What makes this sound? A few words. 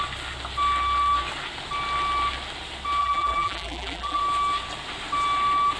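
reversing alarm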